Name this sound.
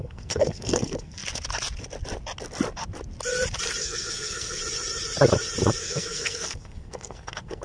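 RC toy motor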